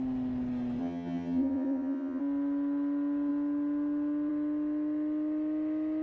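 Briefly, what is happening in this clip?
Porsche 911 GT3 flat-six exhaust note through an Akrapovic full titanium exhaust, on the move. The note climbs steadily in pitch through a long pull.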